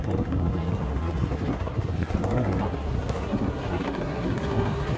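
Wind buffeting the microphone: a steady, loud, gusty low rumble.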